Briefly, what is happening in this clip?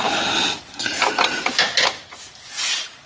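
Scraping and rubbing with a few sharp clicks as a gloved hand works on a newly fitted power steering pressure switch under a car.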